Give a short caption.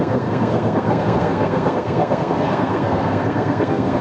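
Cholan Superfast Express passenger train running along the track: a loud, steady rumble and clatter of coach wheels on the rails.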